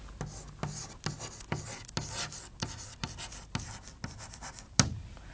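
Chalk on a blackboard while drawing and writing: a run of short taps and scraping strokes, about two a second, with a sharper tap about four and a half seconds in.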